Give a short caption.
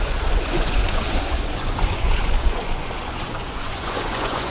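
Small waves splashing and washing against jetty rocks, with wind buffeting the microphone as a steady low rumble.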